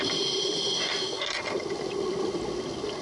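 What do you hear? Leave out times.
Scuba diver breathing through a regulator underwater.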